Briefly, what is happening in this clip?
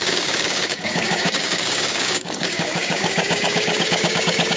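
Honda GX engine spun over by a cordless power tool on its flywheel nut during a spark check: a motor whine.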